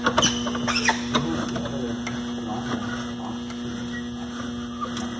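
Steady electrical hum, with a few light clicks and creaks in the first second and a half as the threaded pressure screw of a wooden wood-bending press is turned down by hand.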